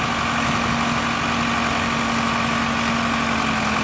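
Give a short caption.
Case 4T-390 3.9-litre four-cylinder turbo diesel of a 1996 Case 590 Super L backhoe idling steadily.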